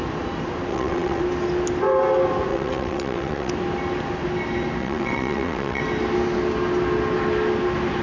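Air horn of an approaching Norfolk Southern freight locomotive, still out of sight, sounding held tones that swell louder for a moment about two seconds in.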